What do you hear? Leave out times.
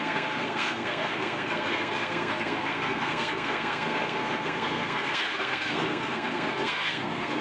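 JG350 forage chopper (cacah rumput machine) driven by its small 5.5 hp engine, running steadily under load while stalks are fed in and cut, with occasional crackling of stalks going through the blades.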